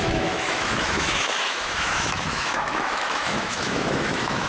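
Ice skate blades scraping and gliding over the rink ice, with a steady rush of air on the microphone and a few sharp clacks of hockey sticks and puck.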